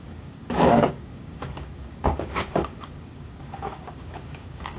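Boxed dolls in cardboard-and-plastic window packaging being handled: a louder rustle about a second in, then a few short crinkles and taps.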